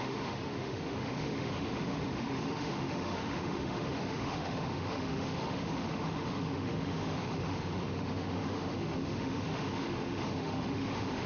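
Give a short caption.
Pakistan Railway passenger train running at speed, heard from inside the carriage: a steady rumble of the wheels on the track, with a faint click from the rails now and then.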